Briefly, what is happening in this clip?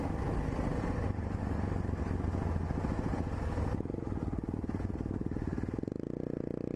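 Yamaha XT660Z Ténéré's single-cylinder four-stroke engine running under way.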